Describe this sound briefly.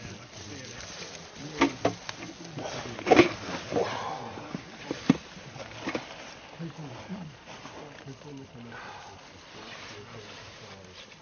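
A bundle of dry grass rustling and crackling as hands twist and press it into a tinder nest.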